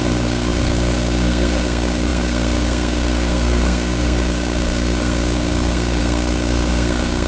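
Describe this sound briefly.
Steady electrical static hiss with a constant hum of several fixed tones, carrying no heartbeat rhythm. It is line noise on the ultrasound machine's audio feed while it is still in imaging mode, before the Doppler heartbeat sound is switched on.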